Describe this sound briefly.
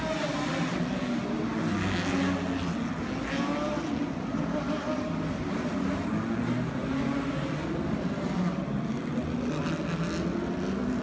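A stream of endurance race cars, GT cars among them, driving past one after another at parade-lap pace, their engine notes rising and falling in pitch as each car goes by.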